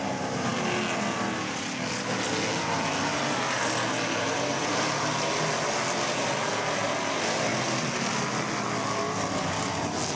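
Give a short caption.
A field of stock cars circling a short oval, several engines overlapping, their pitches rising and falling in sweeps as the cars accelerate through the turns and pass by.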